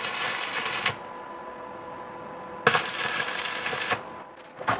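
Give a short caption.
Electric arc welding on a steel spit rod.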